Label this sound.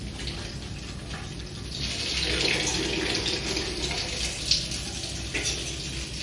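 water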